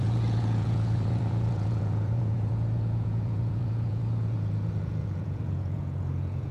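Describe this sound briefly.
Hawker Hurricane Mk.I's Rolls-Royce Merlin III V12 engine running at low power as the aircraft taxis: a steady, low drone.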